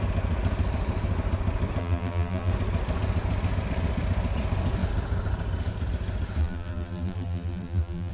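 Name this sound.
ATV engine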